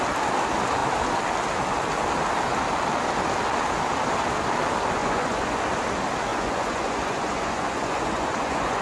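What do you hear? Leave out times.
Rain falling steadily and evenly for the whole stretch, hitting an umbrella held overhead and the wet paved street.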